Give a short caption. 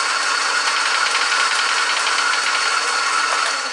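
1929 South Bend lathe running at top speed while turning mild steel with a carbide bit: a steady whine with a fast, even ticking.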